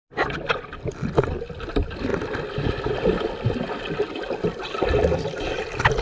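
Muffled underwater water noise with irregular bubbling and small knocks, heard through a submerged camera's housing.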